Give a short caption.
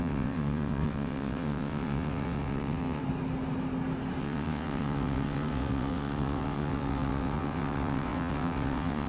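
Orchard atomizer sprayer running steadily: a constant mechanical drone with one steady hum, unchanging in speed.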